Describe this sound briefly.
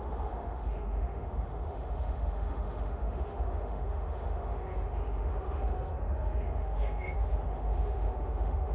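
Birds calling over a steady low rumble.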